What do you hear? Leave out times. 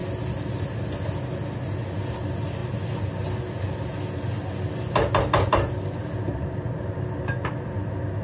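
Metal spatula knocking against a wok while stir-frying fried rice.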